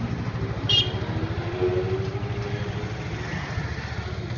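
Street traffic with motor vehicles and motorcycles running, and one short, loud horn beep about a second in.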